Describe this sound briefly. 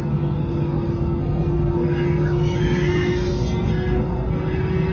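Airliner cabin hum inside an Airbus A320-216 on the ground.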